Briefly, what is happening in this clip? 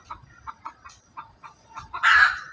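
Bird calling.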